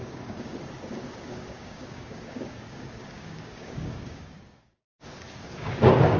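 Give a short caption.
Thunderstorm recording: sharp thunder cracks and rolling rumbles over steady rain.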